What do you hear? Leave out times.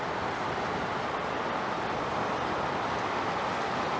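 Ford Maverick pickup towing a travel trailer along a highway: steady tyre and road noise, a rushing hiss with no clear engine note.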